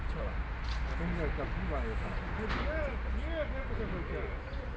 Penglai Park, Shanghai - in the park
Playing cards, Bells from schools, Binaural recording, Zoom H6+ Soundman OKM II
Huangpu, Shanghai, China, 27 November 2013